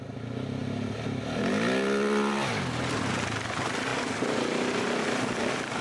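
An adventure motorcycle comes up a dirt track and revs past, its engine pitch rising and then falling about one to two seconds in. After that comes the steady running of a motorcycle under way, with a haze of wind and road noise.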